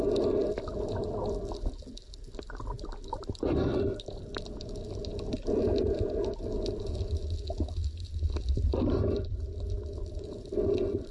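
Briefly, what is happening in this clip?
Muffled underwater noise picked up through an action-camera housing.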